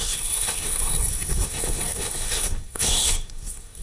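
Axial AX24 micro RC crawler's small electric motor and gear drivetrain running, with a faint high steady whine that stops a little past halfway and comes back near the end. A short scraping rush comes about three seconds in.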